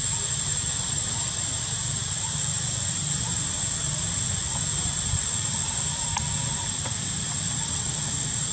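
Steady high-pitched drone of insects, faint, over a low outdoor rumble, with a single sharp click a little past the middle.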